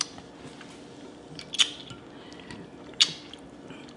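Close-miked eating of a seafood boil: chewing and wet mouth noises, with three sharp clicks spaced about a second and a half apart.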